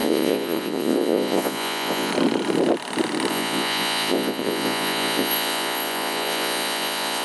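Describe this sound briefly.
Tatra T3 tram rolling slowly over a tram switch under repair. Its wheels rumble unevenly over the rails.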